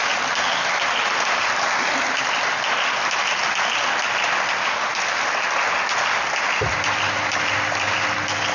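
Parliamentary audience applauding: steady clapping from many hands in a large plenary chamber, just after a speech ends.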